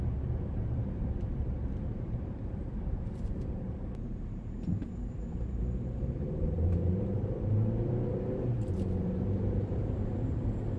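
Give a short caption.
Car engine and tyre rumble heard from inside the cabin while driving, the engine note shifting in pitch as the car speeds up and settles.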